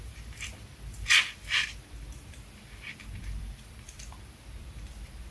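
Small clicks of jewellery pliers and a small metal ring as a jump ring is closed and secured. Two louder clicks come close together about a second in, with fainter ticks scattered around them.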